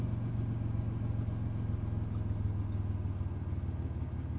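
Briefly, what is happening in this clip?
Nissan 300ZX Z31's turbocharged 3.0-litre V6 idling steadily just after starting.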